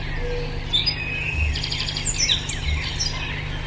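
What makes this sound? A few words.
birds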